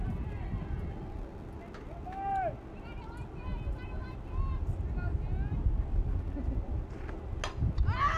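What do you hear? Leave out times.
Open-air ballfield ambience with a steady low rumble and faint distant voices.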